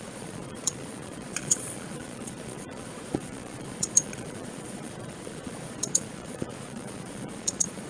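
A handful of sharp computer mouse clicks, several in quick pairs, over faint background hiss.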